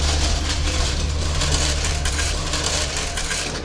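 A steady low mechanical hum, with one sharp knock right at the start.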